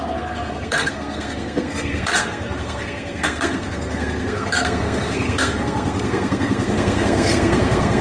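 Metal clutch plates clinking against each other and against a steel bowl of engine oil as they are lifted out and stacked onto a motorcycle clutch hub. There are about seven sharp, irregularly spaced clinks. A low engine rumble grows in the background near the end.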